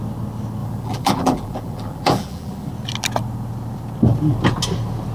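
Box truck engine idling steadily in the cab, with a series of sharp clicks and knocks over it, the loudest about two seconds in, as the driver handles the door to climb out.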